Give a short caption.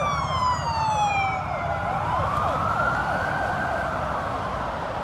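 Several escort sirens of a passing motorcade wailing, their slow rising and falling cycles overlapping.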